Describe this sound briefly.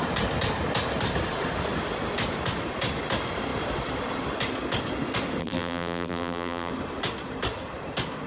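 Taiwan Railways passenger coaches rolling slowly past over a low rumble, their wheels clicking over the rail joints in quick clusters. The clusters come further apart and the sound eases as the train slows to a stop.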